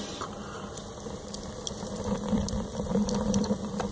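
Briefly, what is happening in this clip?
Small wood-fired rocket stove burning hard: a steady low rushing rumble from its draft.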